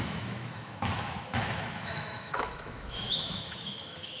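A basketball bouncing four times, dribbled at an uneven pace, with the last bounce about two and a half seconds in. Thin high tones sound through the second half.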